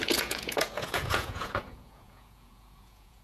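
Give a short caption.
Clear plastic packaging and blister tray crinkling and clicking as in-ear headphones are unpacked.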